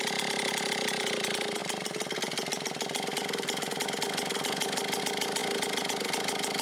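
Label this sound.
chainsaw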